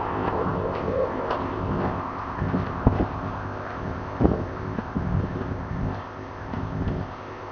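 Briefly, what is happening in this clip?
Steady city street traffic noise from passing vehicles.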